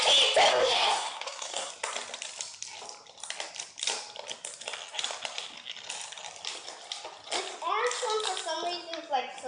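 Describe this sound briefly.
Clear plastic toy packaging crinkling and rustling in the hands as a child works at tearing it open.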